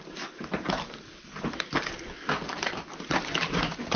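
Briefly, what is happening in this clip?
Footsteps crunching and scraping over loose slate rubble.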